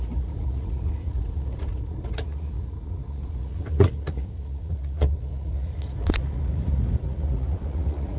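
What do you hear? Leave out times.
Cabin sound of a 2004 Jeep Wrangler Sport's 4.0-litre straight-six and tyres while driving.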